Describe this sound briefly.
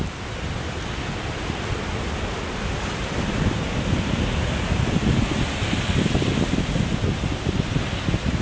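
Sea waves breaking against a rock and concrete breakwater, with water spilling off its concrete step: a continuous rush of surf that swells and eases, with wind rumbling on the microphone.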